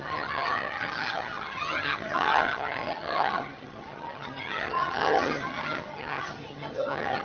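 Several high-pitched voices shouting and calling over one another, the calls of women rugby players and their supporters during open play. The shouting eases off briefly about halfway through, then picks up again.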